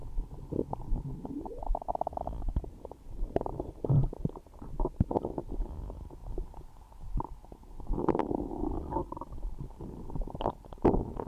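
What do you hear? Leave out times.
Human stomach and intestines gurgling and rumbling almost without pause, with many short squelches, picked up by a lavalier microphone held against the belly. These are digestion sounds a few hours after a large meal.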